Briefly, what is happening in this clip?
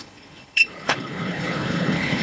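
ALLPOWERS S2000 power station's cooling fan spinning up as a load of about 900 W comes on, a steady whir that grows louder and rises slightly in pitch.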